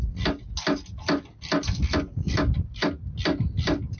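Metal ratchet clicking in an even run of about two to three clicks a second while the nuts on a chainsaw mill's depth adjustment are turned.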